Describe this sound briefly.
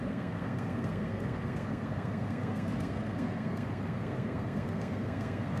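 Asphalt paver's diesel engine running steadily while the machine lays asphalt, a constant mechanical drone with faint scattered ticks.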